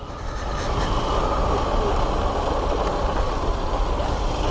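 Steady wind rush on the microphone mixed with motorcycle engine and road noise while riding, a dense low rumble with no distinct engine note standing out.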